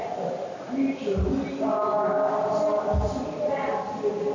The Funny Farm, Meaford, ON, Canada - Lydia Lunch
An excerpt from Lydia Lunch's closing set at Electric Eclectics Festival, as heard from a tent about 200m from the stage, with a 1-second echo off the hills nearby. Zoom H2n with post EQ + volume tweaks.